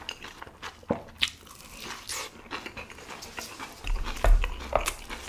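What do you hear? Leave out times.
Close-miked eating sounds: chewing a mouthful and biting into a whole block of Spam, with many short wet mouth clicks and smacks.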